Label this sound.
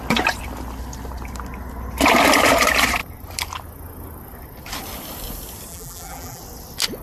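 water splash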